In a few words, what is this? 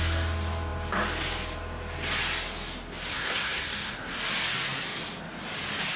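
paint roller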